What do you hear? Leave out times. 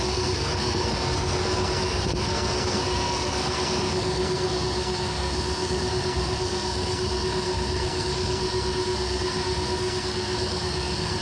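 Steady machine hum with a constant low tone and a fainter higher one over a hiss.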